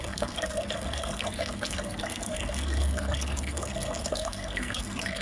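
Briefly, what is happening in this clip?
Aquarium water trickling and bubbling steadily, with many small drips and pops.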